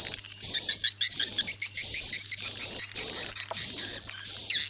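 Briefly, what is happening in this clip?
Swiftlet roosting-lure call track ('suara inap', played in swiftlet houses to get the birds to stay the night).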